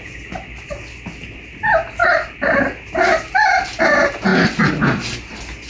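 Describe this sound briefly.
Doodle puppies whimpering and yipping.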